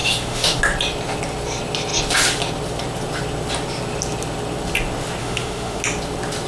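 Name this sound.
taps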